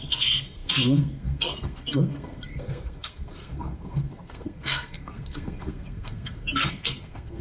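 A person eating with their hands: scattered mouth smacks and slurps while sucking food off the fingers, with a few light clinks of dishes and utensils and a couple of brief murmured voice sounds.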